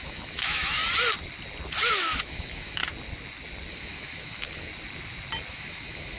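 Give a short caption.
Cordless drill run in several short bursts, each spinning up and winding down, against a small gear on an RC truck's electric motor shaft. Faint clicks of parts being handled follow.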